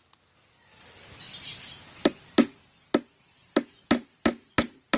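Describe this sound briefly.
Claw hammer driving nails through a plywood cover into the wooden frame of a small boat.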